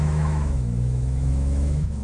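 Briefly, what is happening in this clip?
1973 Chevrolet Opala's 250 cu in (4.1 L) straight-six engine pulling the car along, heard from inside the cabin.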